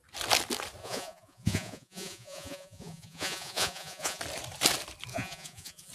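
Dry coconut palm fronds and leaves crackling and rustling in irregular bursts as opened young coconuts are picked up and moved on them.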